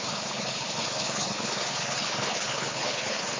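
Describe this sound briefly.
Walk-behind reaper's small engine running steadily while the machine cuts tall green crop.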